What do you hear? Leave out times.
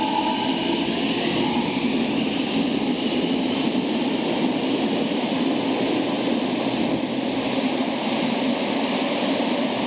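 Electric subway train running on rails: a steady loud rumble of wheels and running gear.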